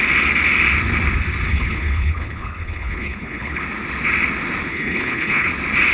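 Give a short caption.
Wind rushing over the microphone of a camera on a flying paraglider, rising and falling in gusts.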